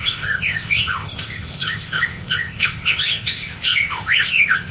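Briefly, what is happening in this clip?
Many birds of a mixed aviary calling at once: a dense, overlapping chorus of short chirps and calls with no break.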